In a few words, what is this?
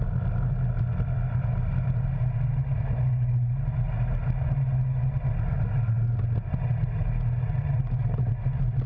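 UTV engine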